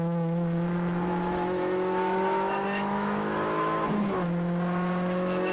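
Rally car engine heard from inside the cabin, pulling hard at high revs, the note climbing slowly, with a brief break at the start and another about four seconds in as it changes gear.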